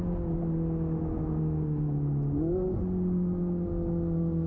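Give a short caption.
Ferrari 488 Spider's twin-turbo V8 through a Capristo straight-pipe exhaust with muffler and catalysts deleted, heard from the cabin while driving. The engine note rises and falls with the throttle.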